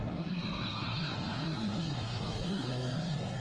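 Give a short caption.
Car engines held at high revs through a tandem drift, heard from the bonnet of the chasing car.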